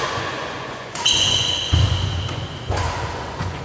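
Badminton rackets striking a shuttlecock in a rally, sharp hits about a second in, about three seconds in and again at the end, each echoing in the large hall. A high ringing tone follows the first hit, and low thuds of footwork on the wooden court come in between.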